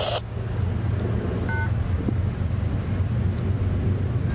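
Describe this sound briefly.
Freight train of autorack cars rolling past close by.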